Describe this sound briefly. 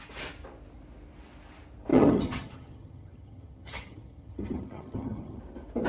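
Sheet-steel car fender being handled and fitted against the car's body: scattered clunks and knocks.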